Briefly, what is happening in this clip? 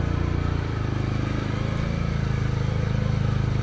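Can-Am Outlander ATV engine running under way, its pitch rising and falling with the throttle.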